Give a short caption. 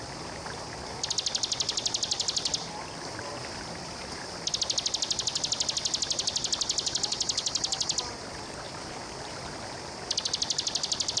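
Bar-winged prinia (ciblek) singing its continuous rapid high trill in long bouts.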